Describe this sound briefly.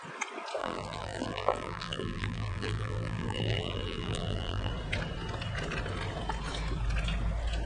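Close-up eating sounds of two people eating rice and curry by hand: wet chewing and lip smacking, with fingers squishing and mixing rice on the plates, in many small clicks over a low hum.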